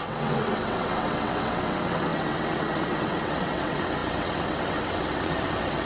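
2006 Pontiac G6 GTP's 3.9-litre V6 running at a steady fast idle of about 1,100 rpm while still cold, under a steady rushing hiss. It starts abruptly right at the start and is run to heat the coolant and open the new thermostat while air is bled from the cooling system.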